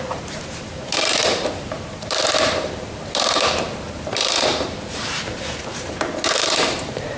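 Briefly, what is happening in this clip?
Ratchet wrench ratcheting on the front brake caliper mounting bolts.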